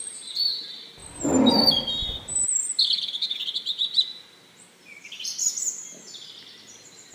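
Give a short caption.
Many songbirds chirping and singing in varied, overlapping calls.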